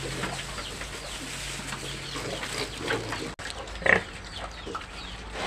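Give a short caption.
A litter of newly weaned piglets eating dry pre-starter feed from a trough: steady crunching and snuffling in the feed.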